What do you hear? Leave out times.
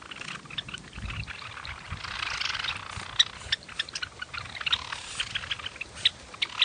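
A feeding flock of Java sparrows with some red-crested cardinals chirping at a seed feeder.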